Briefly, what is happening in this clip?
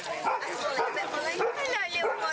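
Several Vizslas barking and yelping, one call over another, against people chatting.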